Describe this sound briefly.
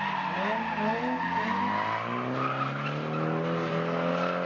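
Drift cars, a Nissan 350Z and a Nissan Silvia S14, sliding on the throttle: engines revving up and falling back over and over, with tyres squealing almost without a break.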